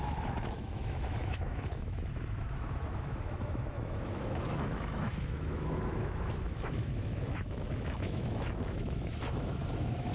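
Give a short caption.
Go-kart engine running hard, its pitch repeatedly rising and falling as the revs build and drop through the corners. Heavy wind rumble on the onboard camera's microphone covers it, with a few sharp clicks along the way.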